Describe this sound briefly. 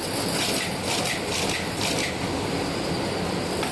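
Automatic notebook wire-stitching and folding machine running: a steady loud mechanical clatter.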